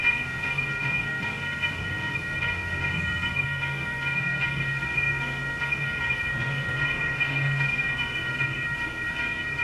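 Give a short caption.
Railroad grade-crossing bell ringing steadily in quickly repeated strikes as the crossing activates.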